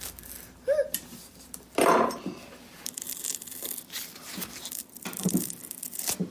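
Old rubber half sole being peeled off a shoe's leather sole by hand, the hot-air-softened glue letting go in a crackling tear. There is one loud rip about one and a half seconds in, then a run of short crackly rips.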